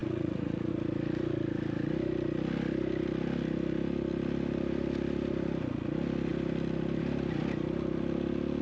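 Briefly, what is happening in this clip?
Dirt bike engine running under way on a rocky trail. Its note rises and falls with throttle changes.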